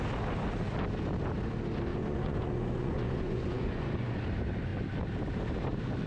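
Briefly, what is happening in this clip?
Ski-Doo snowmobile engine running steadily at cruising speed, heard from the rider's seat, with wind noise on the microphone.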